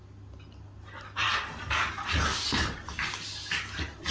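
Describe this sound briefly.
Two dogs, a large husky-type and a small terrier, play-fighting.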